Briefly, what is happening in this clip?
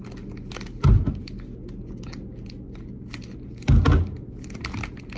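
Trading-card pack wrapper being cut open with scissors and crinkling.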